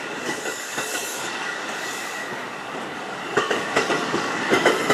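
NJ Transit Multilevel bilevel passenger coaches rolling past with steady wheel-on-rail noise and a thin, high squeal. From about three and a half seconds in, the wheels clack over rail joints in a quick run and the sound gets louder.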